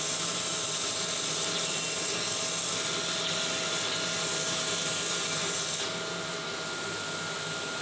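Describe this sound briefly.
Crankshaft grinding machine finishing a main bearing journal on an Audi RS4 crankshaft, grinding the hardened steel to its final size.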